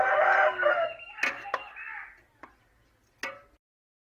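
A rooster crows once, a long call of about two seconds, followed by a few sharp clinks of a steel slotted spoon against the metal pot and bowl.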